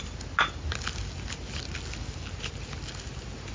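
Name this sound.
plastic container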